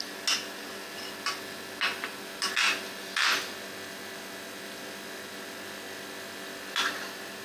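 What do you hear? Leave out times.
A spoon clinking against a bowl and plate while caramel sauce is spooned over an ice cream cake.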